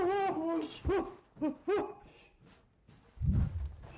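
A voice wailing in a series of high, wavering cries that rise and fall in pitch: one long cry at the start, then three short ones over the next two seconds. A low thud follows near the end.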